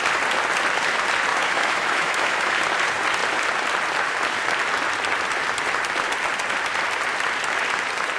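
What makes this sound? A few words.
applause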